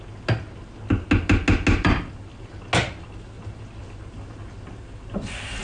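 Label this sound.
water tap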